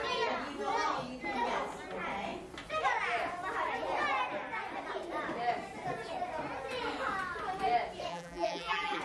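Many children's voices talking and calling out at once, a steady overlapping classroom chatter with no single voice standing out.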